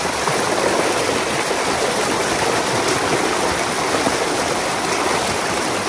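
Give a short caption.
Water from a beaver pond rushing through a breach cut in the beaver dam, a steady rush of a small stream pouring over mud and sticks as the flooded pond drains.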